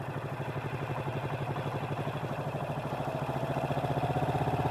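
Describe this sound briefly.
Motorcycle engine picked up by a microphone under the seat.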